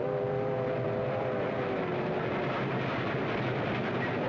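A steam train running past with a steady rumble and rattle, on an old film soundtrack. A held chord of several steady tones sits over it and fades out about halfway through.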